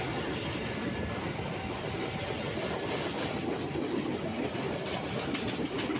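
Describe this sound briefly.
Locomotive-hauled passenger train passing close by, its coaches rolling past with steady wheel-on-rail clatter.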